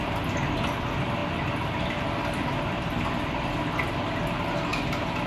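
An aquarium bubble wall bubbling steadily, air bubbles breaking at the water surface with small scattered drips and pops.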